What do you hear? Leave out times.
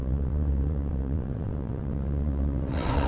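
Steady low rumble of a running vehicle.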